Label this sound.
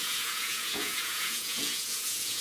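shower spray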